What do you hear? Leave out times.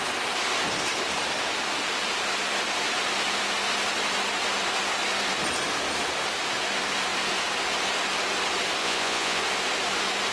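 Steady rushing hiss inside the lower deck of an Alexander Dennis Enviro 400 double-decker bus on the move: the air conditioning is rather noisy and blows over the engine and road noise.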